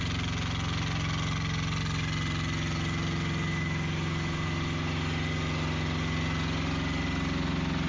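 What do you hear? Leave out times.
Kubota diesel engine in a Sears Suburban 12 hydrostatic garden tractor running steadily with its throttle tied open while the tractor drives.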